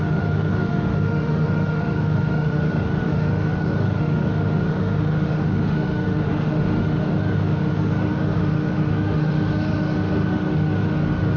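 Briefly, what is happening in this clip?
Steady hum of the hydropower plant's electrical machinery at the transformer room, with a few fixed tones and three short high chirps.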